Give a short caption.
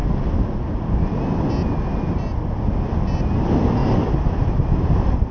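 Wind buffeting an action camera's microphone in unpowered flight: a dense, loud rush that swells and eases. A few faint, short, high chirps come and go above it.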